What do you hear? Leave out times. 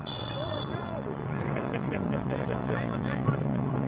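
Distant voices of spectators and players calling across a soccer field.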